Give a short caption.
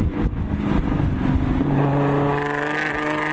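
Audi S4's supercharged 3.0-litre V6, fitted with an AWE Touring exhaust, heard from inside the cabin under hard acceleration on track. The engine note rises through two long pulls with a steady stretch between them, and each pull breaks off into a rough, uneven spell as the throttle lifts.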